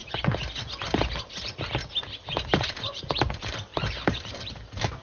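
An irregular series of sharp knocks and clicks, a few a second.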